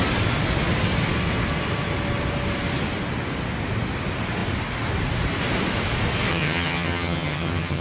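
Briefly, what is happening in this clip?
Steady rush and roar of a barreling ocean wave breaking around a surfboard, heard close up with water rushing over the board-mounted camera.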